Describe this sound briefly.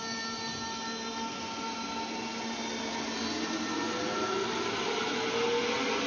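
NS Sprinter (SGM) electric multiple unit moving along the platform, its traction motors whining in several tones over steady wheel-on-rail noise.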